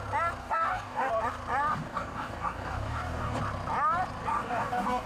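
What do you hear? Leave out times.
A stuck Series Land Rover's engine running with a low rumble.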